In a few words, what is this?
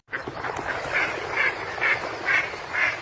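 birds and waves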